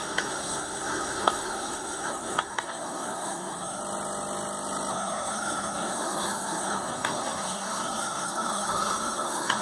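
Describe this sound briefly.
Vibratory bowl feeder running: a steady electromagnetic hum with the rattle of a bowl full of small stamped metal parts being shaken, and occasional sharp clicks.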